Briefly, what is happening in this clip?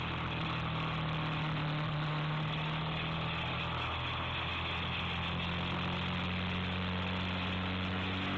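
Motorcycle engine running on a winding climb, its revs rising and falling through the bends, with wind rushing over the bike.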